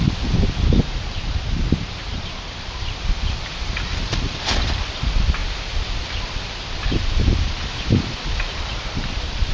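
Wind buffeting the microphone in uneven low gusts, with a few faint ticks and one sharp click about four and a half seconds in.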